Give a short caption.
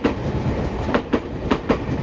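Electric train rolling slowly through station pointwork, its wheels knocking over rail joints and switch frogs in an uneven run of clacks.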